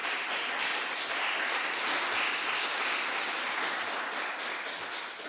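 Audience applauding: dense clapping that starts at once and dies away near the end.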